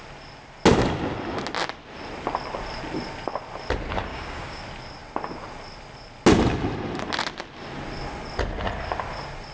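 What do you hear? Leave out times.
Fireworks going off.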